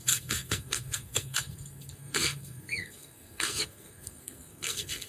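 Metal spoon stirring and scraping seasoned flour on a disposable plate: a quick run of about eight scraping strokes in the first second and a half, then a few slower strokes, with one short squeak about three seconds in.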